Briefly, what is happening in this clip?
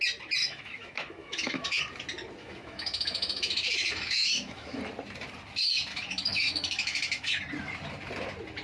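Caged small parrots chirping and screeching in many short, shrill calls, coming in clusters with brief quieter gaps between.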